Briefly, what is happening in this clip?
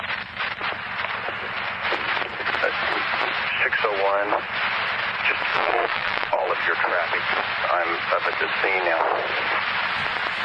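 Police scanner radio recording: a voice transmission buried in heavy static, the words garbled and hard to make out.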